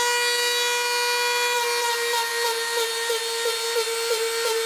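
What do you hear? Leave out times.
A handheld Dremel rotary tool runs at a steady high whine as it cuts lines and stitch marks into foam. Its pitch dips briefly when the bit bears on the foam and pulses in short runs as the stitches are cut.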